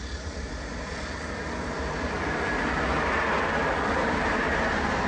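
Aircraft passing overhead: a rushing noise over a low rumble that grows steadily louder for several seconds, then cuts off abruptly near the end.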